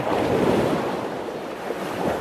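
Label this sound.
ocean waves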